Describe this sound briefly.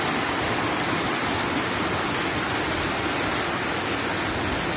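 Heavy typhoon rain pouring steadily onto flood water and the roof, an even hiss.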